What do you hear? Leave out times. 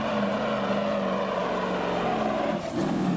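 Mack Superliner's V8 diesel running flat out under load as the semi pulls the weight sled, a steady heavy note.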